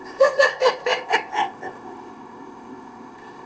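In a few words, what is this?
laughter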